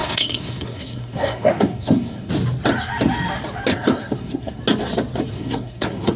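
Scattered clicks and scrapes of a screwdriver tip working at a fastener in a vehicle's plastic wheel-arch fender liner.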